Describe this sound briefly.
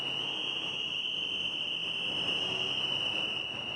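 A steady high-pitched tone, like an alarm or buzzer, that holds one pitch without a break, over a background rush of street traffic.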